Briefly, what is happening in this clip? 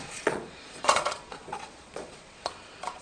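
Onion wedges dropped and laid one after another into an empty nonstick rice-cooker inner pot: irregular light taps and clatters, some with a short ring from the pot.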